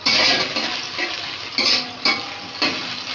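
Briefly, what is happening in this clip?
Sliced onions going into hot oil in an aluminium karai.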